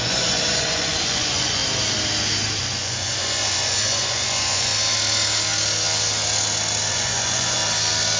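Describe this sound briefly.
Gas-powered rotary saw cutting through the steel side of a garbage truck's compactor body: a steady, high-pitched grinding of the blade on sheet metal over the engine's steady drone.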